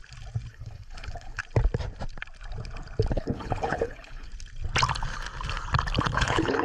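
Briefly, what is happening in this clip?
Water gurgling, sloshing and splashing close to the microphone, irregular and full of small knocks.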